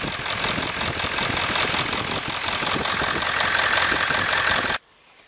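Ford 7.3 Power Stroke V8 turbodiesel idling with a dense clatter while a homemade switch box cuts its injectors one at a time to find a weak cylinder; number 5 seems weak. The sound cuts off suddenly about five seconds in, leaving faint room tone.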